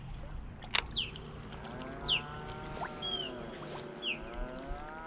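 A distant motorboat engine drones for a few seconds, its pitch dipping and then rising again. Several short, falling bird chirps sound over it, and there is a sharp click about half a second in.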